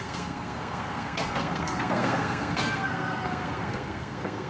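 Hand-forged kitchen knife slicing raw beef on a round wooden chopping block, the blade tapping the board a few times, over a steady background rumble.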